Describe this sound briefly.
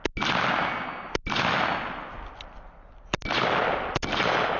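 Shot-timer beep.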